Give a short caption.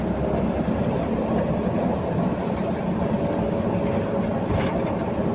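Belkommunmash BKM 321 trolleybus under way, heard from inside the passenger cabin: a steady whine from its electric drive over road noise, with scattered clicks and rattles.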